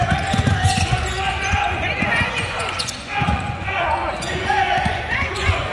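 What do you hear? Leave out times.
Basketball being dribbled on a hardwood gym floor during a game, with low thuds, among the voices of players and spectators in the gymnasium.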